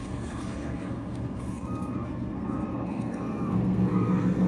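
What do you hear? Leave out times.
Many short, arched bird calls over a steady motor hum.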